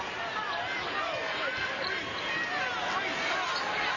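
Arena crowd murmur, with basketball shoes squeaking in many short chirps on the hardwood court and a basketball bouncing.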